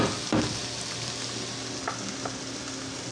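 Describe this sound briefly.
Mushrooms sizzling steadily in a sauté pan on an electric cooktop.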